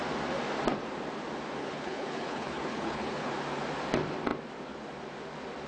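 Aerial firework shells bursting at a distance: three sharp bangs, one about half a second in and two close together about four seconds in, over a steady background hiss.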